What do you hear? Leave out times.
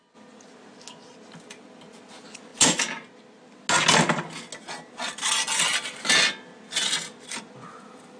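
A thin sheet-steel welding practice plate being handled and turned over, knocking and scraping against metal: scattered short metallic knocks.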